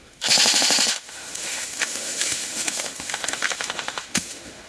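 Airsoft AK-style rifle firing one short full-auto burst, a rapid even rattle of about half a second, starting about half a second in. Scattered fainter single shots and clicks follow, with a brief quicker run of them near the end.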